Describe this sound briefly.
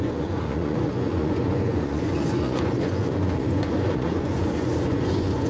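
Car driving along slowly, with a steady rumble of engine and tyre noise heard from inside the cabin.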